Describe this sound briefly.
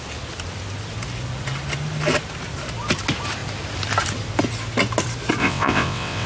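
Wooden poles knocking and clattering while a pole frame is handled and lashed together.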